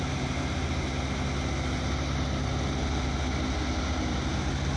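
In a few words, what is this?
diesel engine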